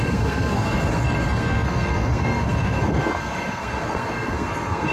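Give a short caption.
Railroad grade-crossing warning bell ringing steadily as a high, even tone, over low wind rumble on the microphone. A freight train approaches in the distance.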